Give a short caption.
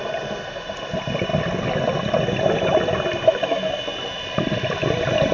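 Scuba diving heard underwater: the gurgle and rumble of exhaled bubbles from a diver's regulator, swelling and easing with the breaths, with a few faint steady high tones over it.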